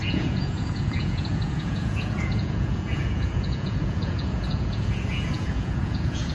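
Outdoor ambience: a steady low rumble with faint, scattered chirps of small birds, and a single click at the very start.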